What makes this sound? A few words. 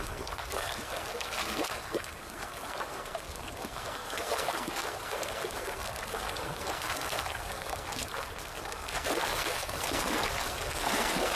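water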